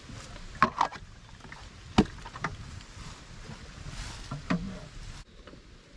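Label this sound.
rain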